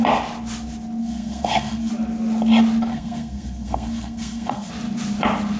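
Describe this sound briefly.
Kitchen knife dicing a peeled potato on a plastic cutting board: irregular sharp taps of the blade hitting the board, coming in quicker runs in places.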